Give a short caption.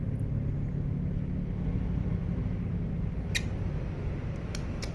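Caged lovebirds calling.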